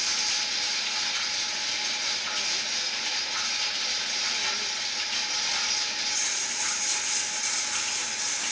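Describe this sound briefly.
Large lathe running and turning a tamarind log: a steady machine hum under the continuous hiss of the cutting tool in the wood.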